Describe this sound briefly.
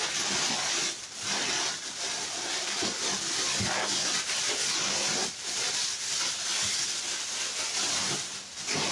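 Plastic wrapping rustling and crinkling in irregular bursts as it is handled and pulled off gun parts, with occasional light knocks.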